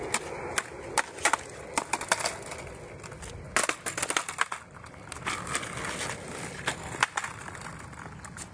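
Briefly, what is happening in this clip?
Skateboard on rough asphalt.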